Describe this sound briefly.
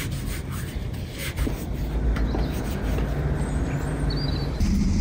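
Hands kneading and rolling floured bread dough for tandoori bread on a metal tray, faint soft rubbing with a few light taps.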